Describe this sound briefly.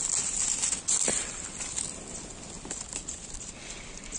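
Dry pine needles, leaves and twigs rustling and crackling as a hand searches the forest floor litter and picks morel mushrooms.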